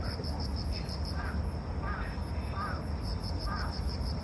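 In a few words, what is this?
insects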